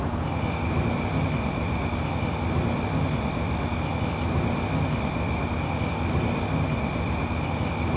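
Steady outdoor night ambience: a constant low rumble with a continuous high chirring of night insects over it, both setting in at the start.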